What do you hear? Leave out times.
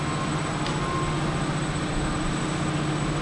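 Steady low machinery hum.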